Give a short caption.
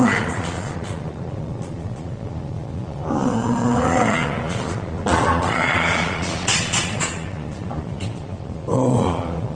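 Star Trac plate-loaded chest press worked through a set under four 45 lb plates: clunks and knocks from the lever arms and plates, with a man's strained grunts and exhalations on the heavy pushes, over a steady low hum.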